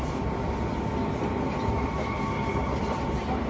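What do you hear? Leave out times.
Inside a moving SMRT C151 metro train (Kawasaki–Kinki Sharyo built) running at speed: a steady low rumble of wheels on rail with a constant high whine throughout.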